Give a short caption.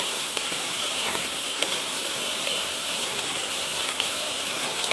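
Heavy rain pouring down steadily, with scattered sharp ticks of individual drops striking close by.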